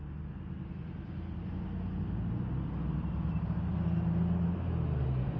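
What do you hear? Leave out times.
A heavy vehicle's engine approaching.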